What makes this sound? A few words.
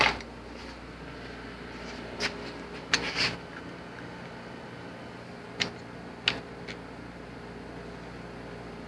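model train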